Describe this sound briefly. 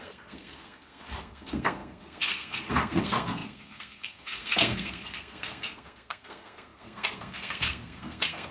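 Irregular metal clunks and scrapes as a steel pickup bed is shifted by hand on the truck frame and a wire-mesh cart is moved into place beneath it, with voices between the knocks.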